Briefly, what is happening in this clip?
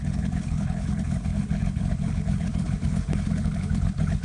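A 502 big-block V8 marine engine in a sterndrive speedboat idling steadily, out of the water on its trailer, its exhaust leaving through the twin transom tips.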